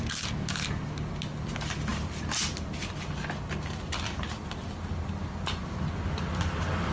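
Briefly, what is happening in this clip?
Thin translucent wrapping paper crinkling and rustling with many irregular crackles as it is folded by hand around a small card.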